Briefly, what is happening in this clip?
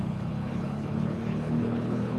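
City road traffic heard from a bicycle: the engines of nearby vehicles rise and fall in pitch again and again as they speed up and slow down, over a steady road noise.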